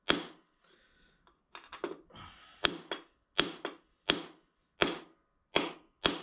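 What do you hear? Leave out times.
Wooden mallet hammering a metal drift to drive an old bearing out of a gearbox casing.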